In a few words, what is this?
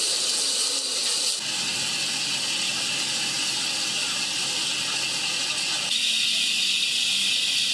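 background noise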